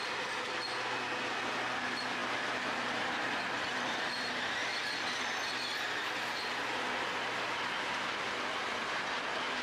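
Alishan Forest Railway diesel train, its locomotive and passenger cars rolling slowly past on the narrow-gauge track: a steady rumble of wheels on rails with a faint high squeal over it.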